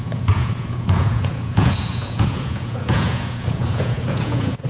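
Basketball sneakers squeaking on a hardwood gym floor, many short high squeaks, among the thuds of a basketball being dribbled and players' running footfalls.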